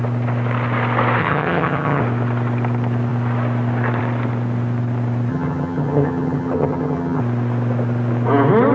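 Steady low electrical hum at two fixed pitches under faint, muffled background sound, with a brief rising pitched sound near the end.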